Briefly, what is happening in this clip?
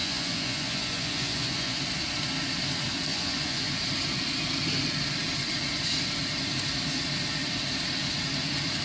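Thick meat stew being stirred in a pan with a silicone spatula.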